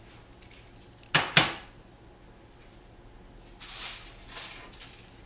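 Two sharp knocks about a quarter of a second apart in a kitchen, then about a second of rustling, as a hot baked dish is fetched from the stove in an oven mitt.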